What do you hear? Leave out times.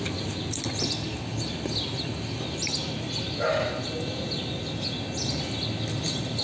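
Small birds chirping outdoors in short, repeated high calls over a steady low background rumble.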